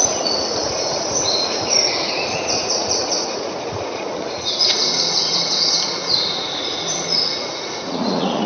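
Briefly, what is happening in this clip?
Woodland birds singing: short trilled and repeated high phrases overlapping at different pitches, over a faint steady background hiss.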